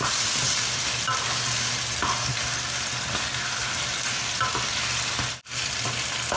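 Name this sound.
frying pan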